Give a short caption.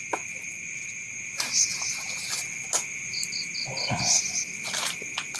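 A steady high drone of night insects with short chirping trills now and then, over frequent sharp crackles and pops from a wood and bamboo campfire being poked and stoked.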